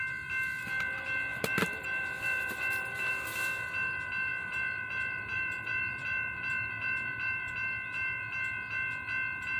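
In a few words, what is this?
crossing bell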